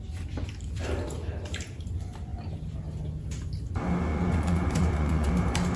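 Soft, scattered clicks and rustles, then from about four seconds in, typing on a laptop keyboard: a fast run of light key clicks.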